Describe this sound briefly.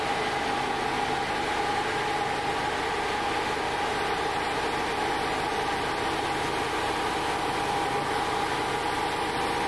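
Truck engine running steadily at idle while the crane truck's loader crane lifts the machine, with a steady hum in its sound.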